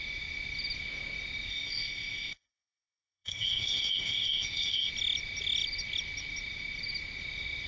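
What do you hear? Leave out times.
Night chorus of crickets and other insects: steady high trilling at several pitches.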